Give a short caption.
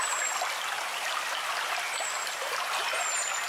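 Running water: a steady trickling stream.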